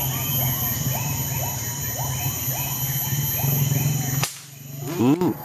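An animal in the canopy calling over and over, short rising-and-falling calls about two a second, over a steady low hum. About four seconds in there is a sharp crack, the hum and calls stop at once, and a few short pitched sweeps follow.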